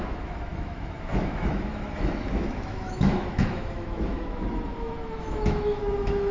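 Shin-Keisei electric commuter train arriving at a platform and slowing. Its wheels knock over rail joints about six times, some in quick pairs, under a whine that falls in pitch and then settles into a steady tone.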